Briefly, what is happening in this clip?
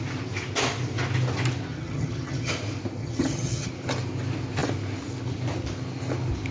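A small child's hands patting, pressing and rubbing a balloon against a tabletop: scattered light knocks and rubbing noises.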